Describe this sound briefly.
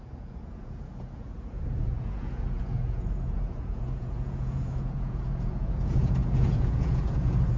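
Scania multi-axle coach's diesel engine running, heard from inside the cab, with a horn sounding.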